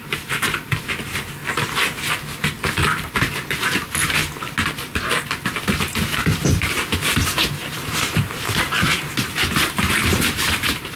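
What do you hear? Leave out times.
Welsh corgi panting and making dog noises while play-fighting with a cat, over a busy patter of scuffling paws and small knocks.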